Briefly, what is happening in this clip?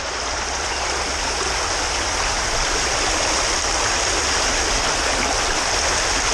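Small stream running over rocks and shallow riffles: a steady rush of water.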